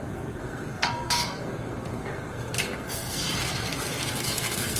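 Kitchen crockery handling: two sharp clinks about a second in, one ringing briefly, then a knock as a ceramic mug is set down on a wooden counter, followed by about three seconds of steady hiss.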